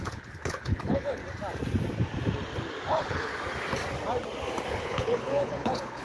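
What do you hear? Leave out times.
Indistinct voices of footballers and spectators calling out during a match, with no clear words.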